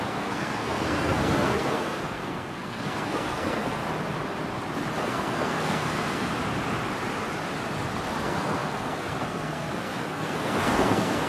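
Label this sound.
sea waves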